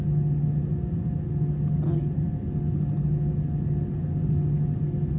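Jet airliner cabin noise while the plane taxis: a steady low hum and rumble from the engines and airframe, heard from inside the cabin.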